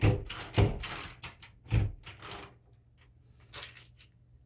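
An old front door's brass knob and deadbolt being worked and the door moved: several sharp clunks and knocks in the first two seconds with smaller clicks between them, then a brief rustle near the end.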